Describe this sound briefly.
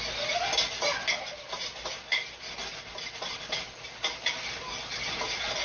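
Eggs frying in hot oil in a pan while being stirred.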